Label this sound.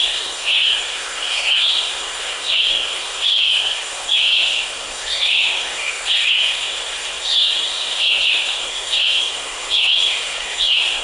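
animal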